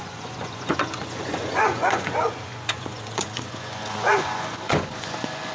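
Minivan doors opening and people climbing out, with scattered clicks and knocks and one sharp door slam about five seconds in, the loudest sound. A couple of short pitched calls come in between.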